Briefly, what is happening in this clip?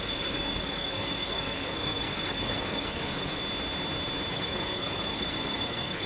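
Heavy machinery on an offshore platform running steadily and very loudly, with a constant high-pitched whine over the noise.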